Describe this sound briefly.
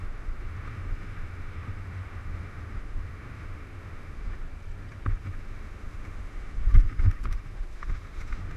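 Mountain bike rolling fast down a dirt singletrack, heard from the rider's camera: steady wind rumble on the microphone and tyre noise.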